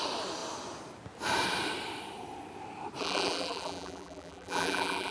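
A group of people breathing forcefully in unison in a breathwork exercise: four strong breaths about a second and a half apart, each starting sharply and tapering off.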